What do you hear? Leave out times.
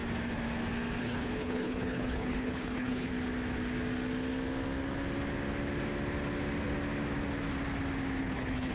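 Aprilia Tuono V4 1100 Factory's V4 engine running at road speed under heavy wind noise.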